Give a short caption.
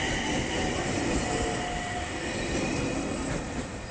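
Six-car JR East E721 series electric train passing slowly at close range, its wheels rumbling and clattering on the rails, with thin high squeals from the wheels coming and going.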